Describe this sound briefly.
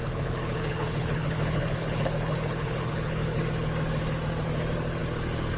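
Excavator's diesel engine running steadily, its note shifting a few times.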